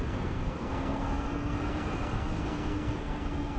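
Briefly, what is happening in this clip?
Yamaha YZF-R6 sport bike's 600 cc inline-four engine running at a steady cruise under a loud, constant rush of noise.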